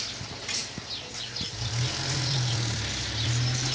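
Small birds chirping in short high calls, then about two seconds in a low, steady engine drone comes in and becomes the loudest sound.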